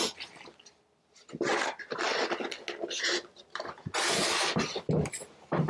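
Takeout food containers being handled, closed and put away: an irregular run of rustles and scrapes with a few sharp knocks, starting about one and a half seconds in.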